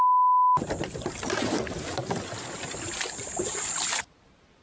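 A one-second censor bleep, a steady 1 kHz tone, then noisy splashing and knocking around a kayak as the angler goes overboard. The sound cuts off abruptly near the end.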